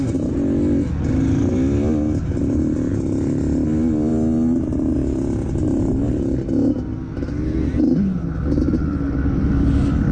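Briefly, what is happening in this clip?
Dirt bike engine running at low speed, mostly steady, with several short throttle blips that sweep its pitch up and back down.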